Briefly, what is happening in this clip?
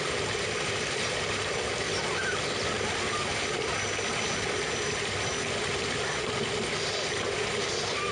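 Steady rush of a shallow stream spilling over a small rocky waterfall.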